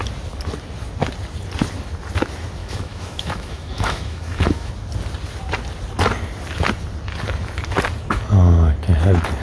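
Footsteps of a hiker walking at a steady pace on a dirt forest trail strewn with dry leaves, each step a short crunch, somewhat under two a second. A brief voice is heard near the end.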